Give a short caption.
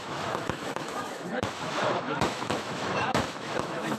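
Fireworks going off in quick succession: aerial shells bursting overhead in golden sprays, with dense crackling and many sharp bangs throughout.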